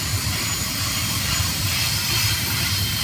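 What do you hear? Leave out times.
Double-stack container train's well cars rolling past.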